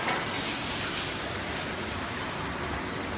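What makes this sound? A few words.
paper bag machine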